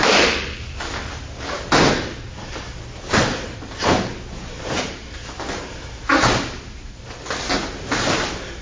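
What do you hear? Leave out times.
Sharp, irregular snaps from a taekwondo uniform cracking with each block, punch and kick of a solo pattern, mixed with bare feet striking the floor. There are about eight snaps.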